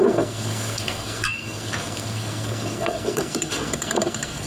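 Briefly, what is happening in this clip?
A metal spoon stirring and scraping in a small ceramic bowl as a salad is tossed, with scattered light clinks.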